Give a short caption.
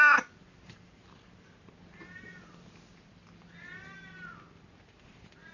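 Domestic cat meowing.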